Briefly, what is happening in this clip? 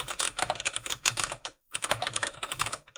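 Typing on a computer keyboard.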